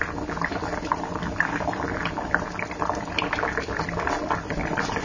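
Two pots at a rolling boil: corn cobs in water and a pot of palm sugar syrup, bubbling steadily with many small irregular pops.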